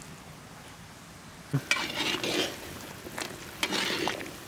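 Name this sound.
cooking pot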